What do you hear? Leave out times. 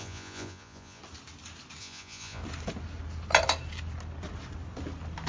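Plastic bags of potting soil crinkling and rustling as they are handled and shifted, with many small clicks and knocks. The first part is quieter, with only a few isolated knocks.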